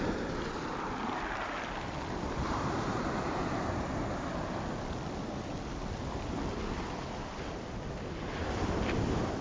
albenga, seaside, surf
the surf at albenga's stony beach in the evening time
soundmap international: social ambiences/ listen to the people in & outdoor topographic field recordings